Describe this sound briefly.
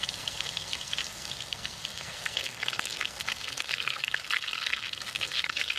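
Peyek batter with small wader fish deep-frying in hot oil in a black pan.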